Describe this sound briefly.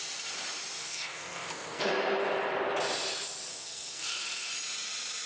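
3000 W pipe laser cutting machine cutting a steel I-beam: a steady hiss of the cutting head's gas jet and burning-through metal.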